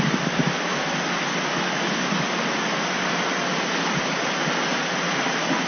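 Steady rushing noise of water circulating through large aquarium tanks, with the flow turned up, an even hiss with no separate events.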